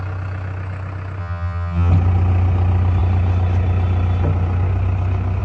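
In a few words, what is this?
diesel engine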